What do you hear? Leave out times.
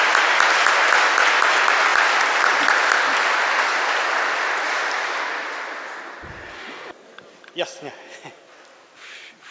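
Audience applauding.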